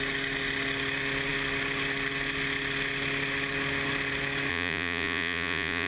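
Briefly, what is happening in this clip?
Paramotor engine running.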